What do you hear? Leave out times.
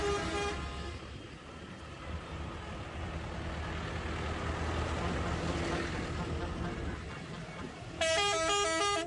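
Big farm tractors driving past close by, their diesel engines rumbling, and horns sounded several times.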